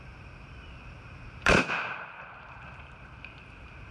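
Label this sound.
rifle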